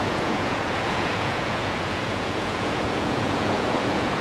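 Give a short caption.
Ocean surf breaking and washing up a sandy beach: a steady rush of waves with no distinct pauses.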